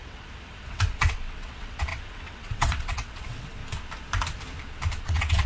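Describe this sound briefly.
Computer keyboard typing: single keystrokes and short quick runs of keys with pauses between.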